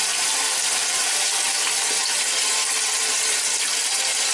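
Water running from a tap in a steady, even hiss, dropping away near the end.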